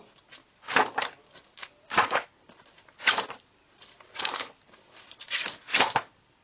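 Paper pages of a spiral-bound printed manual being turned one after another, a short rustling flip roughly once a second.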